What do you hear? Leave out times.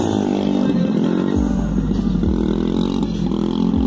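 Motorcycle engine revving up and down repeatedly, its pitch rising and falling, as the rider holds a wheelie.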